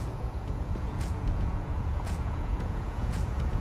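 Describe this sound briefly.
Road noise of a moving car heard from inside: a steady low rumble of tyres and engine.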